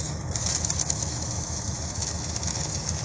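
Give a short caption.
Electric arc welding on steel reinforcement bars.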